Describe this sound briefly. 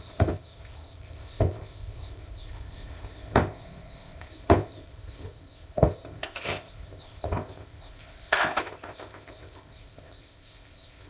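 Cleaver cutting papaya on a chopping board.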